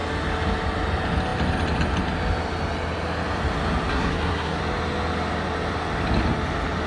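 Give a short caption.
Mobile boat hoist (travel lift) running as it drives along with a sailboat hanging in its slings: a steady engine drone with a constant whine above it.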